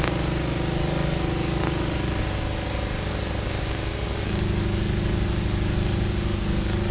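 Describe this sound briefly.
Steady buzzing tone of a radio homing beacon, heard through a direction-finding receiver.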